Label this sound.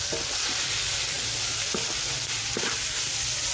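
frying food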